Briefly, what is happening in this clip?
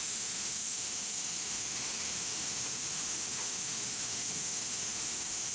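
Air-powered siphon-cup spray gun hissing as it sprays finish onto furniture, in two long passes.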